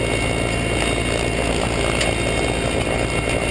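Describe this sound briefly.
Mi-8 helicopter in flight heard from inside the cabin: the steady, loud drone of its twin turboshaft engines, rotor and gearbox, with several steady high whining tones over it.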